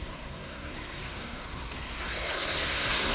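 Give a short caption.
Kyosho Blizzard RC snowcat's electric motor and drivetrain whining as it drives through snow, the pitch rising and falling as it speeds up and slows down.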